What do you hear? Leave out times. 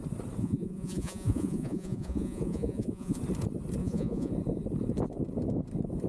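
Mountain bike descending a muddy dirt trail: steady wind rush on the microphone over the rumble of the tyres on the ground, with scattered knocks and rattles from the bike over bumps.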